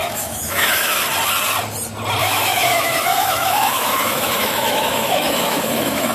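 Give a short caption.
RC scale crawler's electric motor and gearbox whining, the pitch rising and falling with the throttle as it crawls through mud, with a few short breaks.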